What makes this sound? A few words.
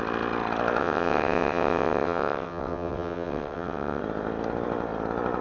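chainsaw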